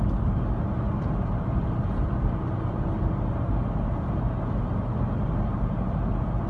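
Cabin noise of a third-generation Toyota 4Runner cruising at about 60 mph, its 3.4-litre 5VZ-FE V6 turning just under 2,000 rpm, with a steady low rumble of engine and road. The engine is misfiring on cylinder 4 and shaking heavily, a fault the owner traced to a clogged or failed fuel injector.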